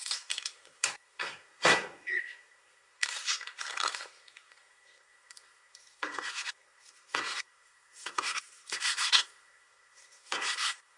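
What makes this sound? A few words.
kitchen knife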